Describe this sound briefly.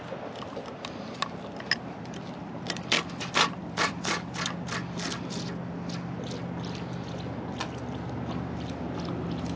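A steady engine hum throughout.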